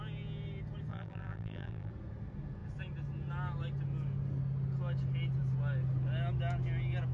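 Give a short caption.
Ford 6.0 Powerstroke turbo-diesel V8 pulling hard in fourth gear, heard from inside the cab, with a rising rush and hiss as the revs climb while the worn-out clutch slips.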